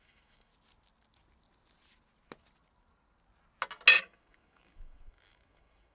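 A knife handled against the grilled fish and plate: a faint click, then one short sharp scrape about three and a half seconds in, then a dull bump.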